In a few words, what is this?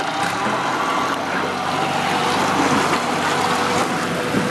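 motorboat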